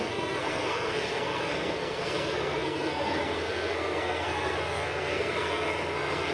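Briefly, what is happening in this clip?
A steady low mechanical drone with a fast even pulse, under a constant hiss, unchanging throughout.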